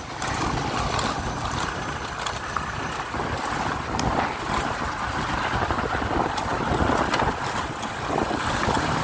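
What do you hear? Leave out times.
Motorbike riding along a rough dirt track: the engine runs steadily under wind noise on the microphone, with scattered knocks and rattles from the bumpy ground.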